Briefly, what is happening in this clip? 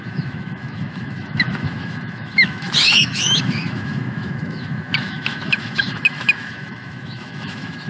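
Ospreys calling.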